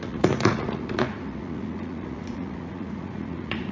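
Three quick clicks and knocks close to the microphone in the first second and a bit, then one fainter click near the end: whiteboard markers and a ruler being handled, over a steady low hum.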